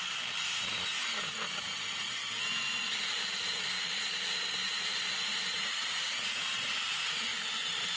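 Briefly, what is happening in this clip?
Carbide burr in a high-speed rotary tool milling the cast aluminium of a cylinder-head port: a steady high-pitched whine with a grinding edge.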